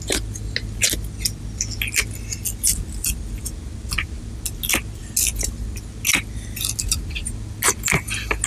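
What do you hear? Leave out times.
Glossy slime being pushed and peeled out of a silicone honeycomb ice-cube mould.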